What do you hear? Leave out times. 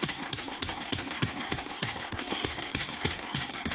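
1926 International Harvester M Type 3 hp hit-and-miss stationary engine running, pulling a light load, with a steady run of sharp, evenly spaced firing beats.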